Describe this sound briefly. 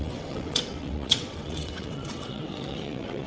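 Biting into and chewing a crumb-coated Kolkata fish fry, with several sharp crisp crunches spread through the chewing.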